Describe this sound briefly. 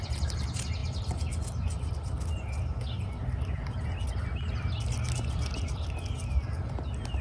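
Small birds chirping in the background over a steady low outdoor rumble, with many quick faint clicks throughout.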